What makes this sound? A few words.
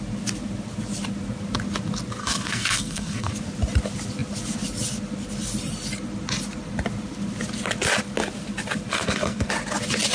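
plastic packaging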